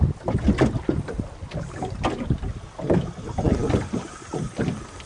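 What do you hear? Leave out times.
Wind buffeting the microphone on a small open boat at sea, with an uneven low rumble and irregular knocks and splashes around the hull.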